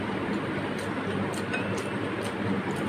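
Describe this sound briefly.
Close-up eating sounds of rice and mutton curry eaten by hand: many small wet clicks and smacks from chewing and from fingers mixing rice on a metal plate.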